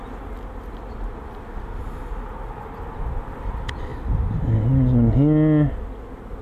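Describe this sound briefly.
Honeybees buzzing around an open hive over a steady low rumble.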